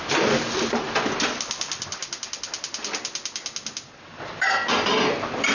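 Gas stove's electric igniter clicking rapidly, about ten clicks a second for nearly three seconds, then stopping as the burner lights. A knock comes before it, and near the end come a few ringing metal clanks as a stainless steel bowl and a frying pan are moved about on the burner grates.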